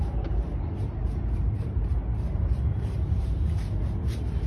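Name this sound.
hair brush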